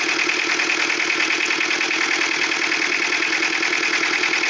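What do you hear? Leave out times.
Microcar MC2 microcar's engine idling steadily, a noisy, fast, even clatter.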